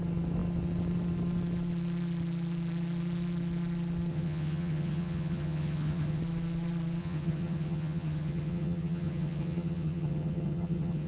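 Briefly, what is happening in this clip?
Small drone's electric motors and propellers whining steadily, heard from the onboard camera, with wind rumbling on the microphone for the first two-thirds.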